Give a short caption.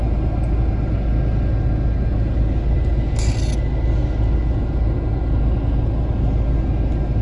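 Steady low rumble inside a car's cabin.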